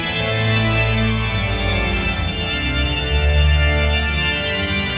Cathédrale de Noyon, Grandes Orgues, la répétition
Noyon, France, 15 July 2011